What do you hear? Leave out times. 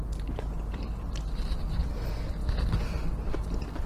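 Close-miked eating of a chocolate ice-cream sundae pie: chewing and smacking mouth sounds, with a plastic fork cutting, tapping and scraping on the paper carton, which crackles. It plays over a low steady hum.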